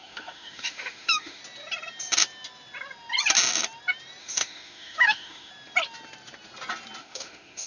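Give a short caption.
MIG welding arc crackling in a string of short bursts: tack welds on sheet steel, each a brief sputtering crackle with short gaps between.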